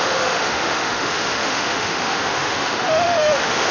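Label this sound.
sea surf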